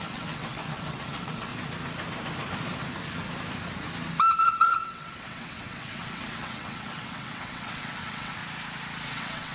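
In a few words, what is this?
steam whistle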